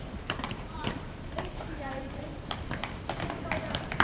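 Inline skate wheels rolling on rough asphalt, with an irregular run of sharp clicks and knocks as the skates set down and push off.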